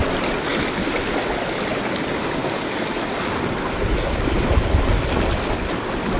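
Sea water washing steadily over shoreline rocks.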